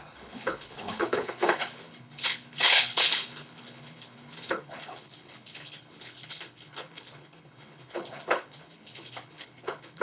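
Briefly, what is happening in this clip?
Hard objects clinking, knocking and clattering as they are handled, irregularly, with a few louder bursts of clatter. A faint steady low hum runs underneath.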